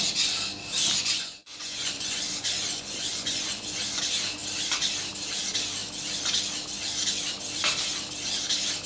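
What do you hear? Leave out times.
Kitchen knife blade being sharpened on a wet sharpening stone.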